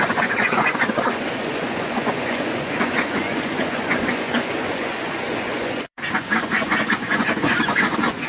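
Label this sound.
duck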